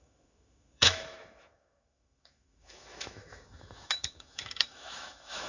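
A single shot from an antique Girandoni-type .44 calibre air rifle: one sharp report about a second in that dies away quickly. Several lighter clicks and some rustling follow in the second half.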